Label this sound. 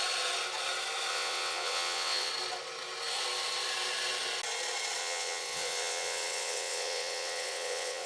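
power tool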